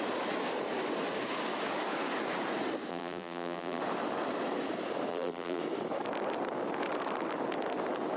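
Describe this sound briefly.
Baltic Sea surf breaking and washing in foam over the sand, a steady rush of water with wind buffeting the microphone.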